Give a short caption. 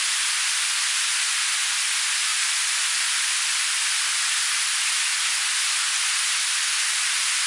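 Steady, even rush of flowing river water, an unbroken hiss with no distinct events.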